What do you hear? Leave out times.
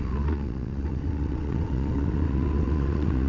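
BMW R1200 R's air/oil-cooled boxer twin running under wind and road rush while riding.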